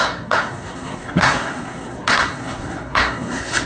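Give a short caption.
Chalk writing on a blackboard.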